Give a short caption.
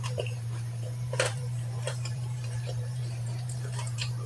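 Chewing of sweet potato fries close to the microphone: scattered soft mouth clicks and smacks, a few sharper, over a steady low hum.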